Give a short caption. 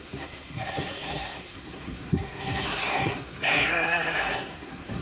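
A flock of ewes bleating, many quavering calls overlapping and following one another with short gaps.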